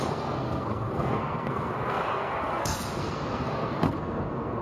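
Scooter wheels rolling on a concrete skatepark floor with a steady rumble, and two sharp clacks of the scooter striking the floor, about three seconds in and again a second later.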